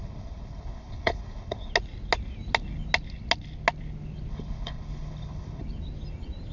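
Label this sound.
knife batoning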